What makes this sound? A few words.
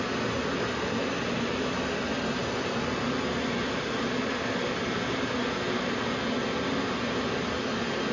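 hand dryer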